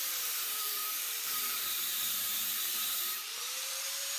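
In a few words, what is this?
angle grinder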